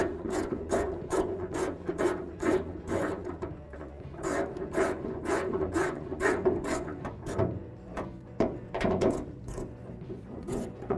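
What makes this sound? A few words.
ratchet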